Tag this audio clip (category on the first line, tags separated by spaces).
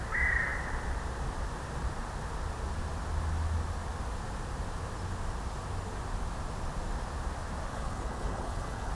Soundscapes > Nature
phenological-recording field-recording alice-holt-forest soundscape nature meadow raspberry-pi natural-soundscape